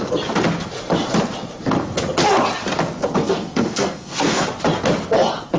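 Quick irregular thuds and slaps of two men grappling and striking, several a second: bodies colliding, hands on cloth and feet stamping and scuffing on a padded training mat.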